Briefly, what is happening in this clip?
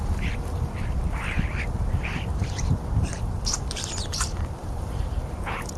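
European starlings giving short, harsh calls again and again as they feed, over a steady low rumble.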